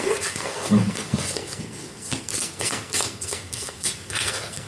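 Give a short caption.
A tarot deck being shuffled by hand: a quick run of card flicks and slaps.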